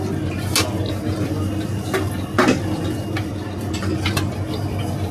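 Metal clinks of a wire fryer basket and stainless steel tray being handled: two sharp knocks nearly two seconds apart, then a few lighter clicks near the end, over a steady low hum.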